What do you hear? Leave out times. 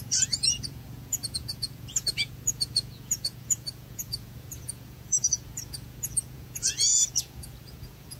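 European goldfinches twittering faintly: many scattered, thin, high chirps.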